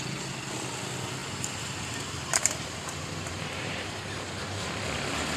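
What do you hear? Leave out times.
Street traffic: motor vehicles running and passing by.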